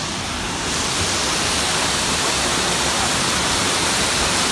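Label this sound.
waterfall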